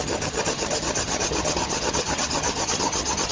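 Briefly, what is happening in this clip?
Soft-core Derwent Coloursoft colour pencil shading on paper.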